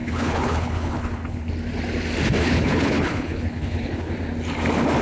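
Small sea waves washing up on a beach, one swell building and fading over the first half and a shorter one near the end, with a brief low thump near the middle that is the loudest moment.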